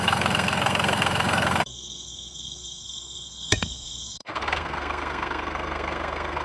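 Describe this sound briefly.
A steady engine-like running sound, like a small tractor idling, that goes with a miniature homemade toy tractor, broken by a few short clicks.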